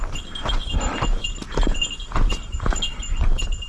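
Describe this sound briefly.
Footsteps crunching along a gravel and dirt mountain trail, with a small bear bell jingling at every step.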